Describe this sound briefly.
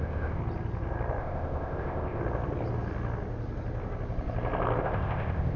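Agusta-Bell AB 212 helicopter flying overhead.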